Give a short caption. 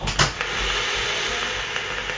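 A vape mod being drawn on.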